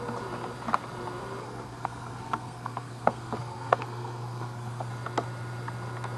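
Handheld camcorder handling noise: scattered sharp clicks and taps at irregular intervals over a steady low hum.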